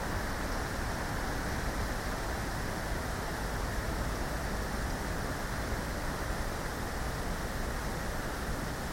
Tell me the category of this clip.
Soundscapes > Nature